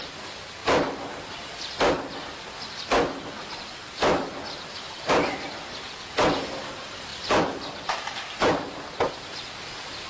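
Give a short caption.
Clay bricks being struck and broken.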